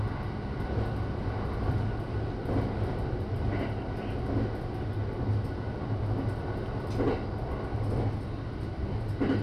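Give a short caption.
JR Shikoku 5000 series electric multiple unit running along the line: a steady rumble of wheels on rail with a low hum, broken by a few scattered knocks from the track.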